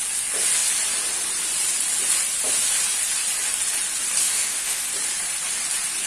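Cooked hominy with dried shrimp and onion sizzling in oil in a frying pan, stirred with a wooden spoon: a steady frying hiss with a few soft scrapes of the spoon.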